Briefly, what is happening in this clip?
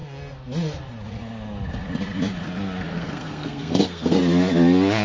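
Honda CR250 single-cylinder two-stroke motocross engine revving hard.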